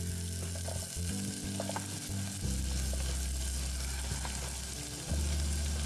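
Chopped onion and celery sizzling in melted butter in a stainless steel pot over low heat: a steady frying hiss with a few light clicks.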